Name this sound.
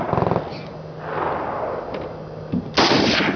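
machine gun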